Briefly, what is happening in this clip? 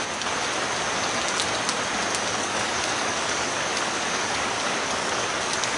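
Steady heavy rain: a dense, even hiss of falling rain with scattered sharp drop clicks.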